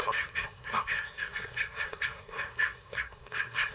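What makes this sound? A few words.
geese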